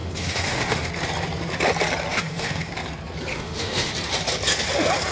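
Aluminum foil crinkling and rustling as gloved hands fold it over a roast, a string of irregular crackles.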